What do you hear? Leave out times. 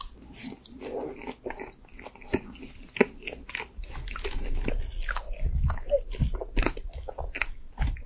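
Close-miked eating sounds: spoonfuls of ice cream cake being bitten and chewed, with many sharp, wet mouth clicks and smacks.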